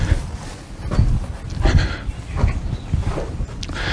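Soft footsteps of people walking into a concrete bunker over a dirt floor, several slow steps.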